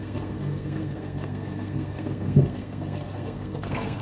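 Fettuccine in a creamy white sauce cooking in a pan on the stove: faint wet, liquid sounds over a steady low hum, with one short louder sound a little past halfway.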